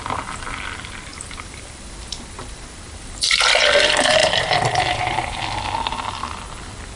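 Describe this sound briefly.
Liquid poured from a wine bottle into a wine glass, three separate pours. The first is long, glugging from the bottle neck and rising in pitch.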